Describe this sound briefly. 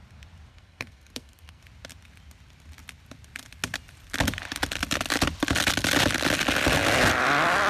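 Hardwood tree cracking as it starts to go over.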